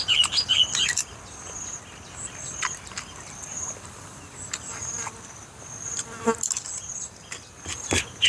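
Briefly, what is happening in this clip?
Close eating sounds, with sharp clicks and crackles of fingers working food out of a banana-leaf wrapper, and chewing. Behind them an insect chirps steadily in a high pulsing rhythm, and three short rapid trills come and go.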